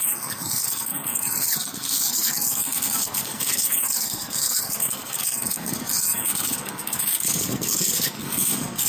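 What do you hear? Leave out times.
Garden Weasel nut gatherer's wire-cage roller rolling and scraping over rough asphalt. A continual run of small clicks and rattles comes as foam Nerf Rival balls are pressed into the cage.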